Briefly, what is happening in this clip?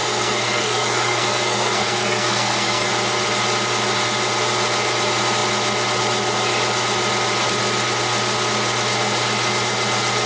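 Metal lathe running steadily during internal thread-cutting passes in a titanium tube, a constant motor and gear hum.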